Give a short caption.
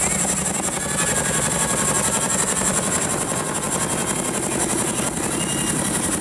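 Boeing CH-47 Chinook tandem-rotor helicopter hovering, its two rotors making a rapid, steady chop.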